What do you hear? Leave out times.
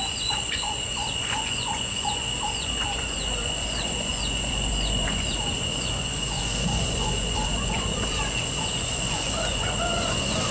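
Rural outdoor ambience: a steady high-pitched insect drone, a bird chirping over and over, and chickens clucking.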